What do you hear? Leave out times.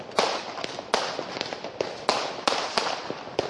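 Fireworks going off.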